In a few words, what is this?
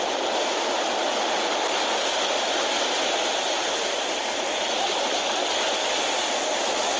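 surf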